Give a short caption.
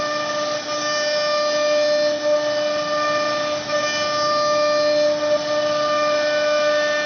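CNC router spindle with a carving bit cutting a relief pattern into a wooden board: a steady high-pitched whine over the hiss of the cut, with a lower hum that comes and goes as the bit works.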